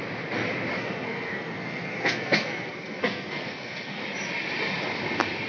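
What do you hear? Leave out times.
Howrah–Yesvantpur Duronto Express passenger coach running, heard from its open doorway: a steady rumble and hiss of wheels on rail, with the wheels clacking over rail joints a few times, some clacks in quick pairs.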